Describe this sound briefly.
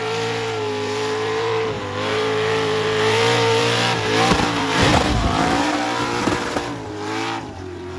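LS-swapped V8 burnout car held at high revs while its rear tyres spin in a burnout.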